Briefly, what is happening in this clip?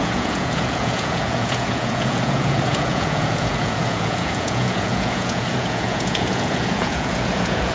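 Steady rain falling in gusty wind.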